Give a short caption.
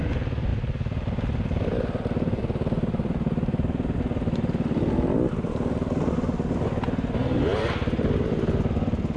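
Enduro motorcycle engine running while riding, its note rising and falling with the throttle.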